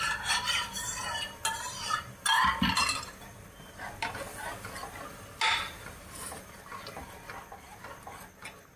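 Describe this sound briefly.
A metal spoon stirring and scraping in a cooking pot, in several bouts, with a few sharp knocks of the spoon against the pot.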